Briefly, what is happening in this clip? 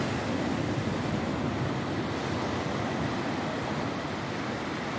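Ocean surf breaking and washing up the shore in a steady rush of noise.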